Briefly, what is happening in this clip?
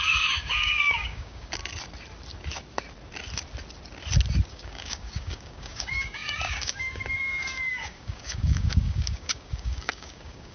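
Fixed-blade knife shaving and splitting dry wood for kindling: a steady run of sharp cuts and cracks, with dull knocks of the wood on stone.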